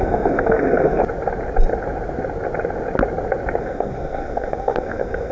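Heavy rain and hail falling on wet ground and puddles, heard faintly. A steady hiss is broken by scattered sharp ticks of hailstones landing, with a brief low thump about one and a half seconds in.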